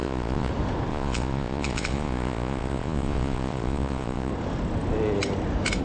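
Steady rush of wind and riding noise on the action camera's microphone while pedalling a mountain bike, with a few sharp metallic clicks and rattles from the bicycle.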